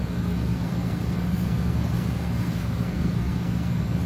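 A steady low hum with even room noise underneath, unchanging throughout.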